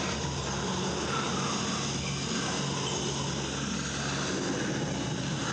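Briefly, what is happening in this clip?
Amusement-park boat ride machinery running with a steady low hum over a constant rushing noise.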